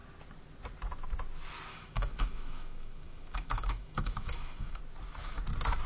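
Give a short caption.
Typing on a computer keyboard: irregular keystrokes in short bursts with brief pauses between them.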